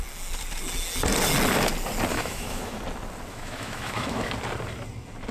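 Mountain bike riding down a dirt trail: tyres rolling and skidding over loose dirt, with a loud rush of noise about a second in that fades toward the end.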